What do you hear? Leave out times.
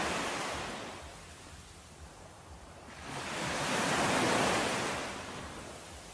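Ocean surf.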